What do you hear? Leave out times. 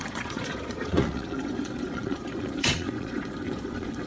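Coconut-milk sauce with crab simmering in a wok, a steady bubbling hiss.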